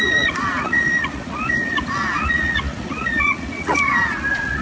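Many birds calling in short, overlapping, repeated calls, some arching in pitch and some held level. There is a sharp click about four seconds in.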